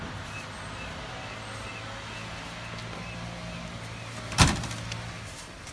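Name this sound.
car engine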